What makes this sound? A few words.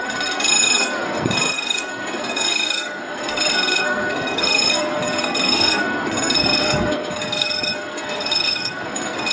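level crossing bell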